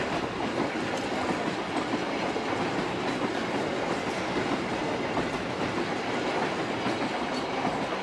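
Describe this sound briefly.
Freight train's container wagons rolling past, steel wheels running loud and steady on the rails.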